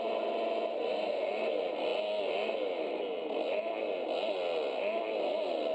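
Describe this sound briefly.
Suzuki RM-Z250 four-stroke single-cylinder motocross engine at race pace, its pitch rising and falling over and over as the throttle is opened and closed and the gears change.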